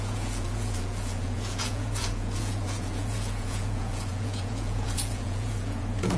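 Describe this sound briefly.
Dishes being washed by hand in a stainless steel sink: a soapy sponge scrubbing plastic and glass containers.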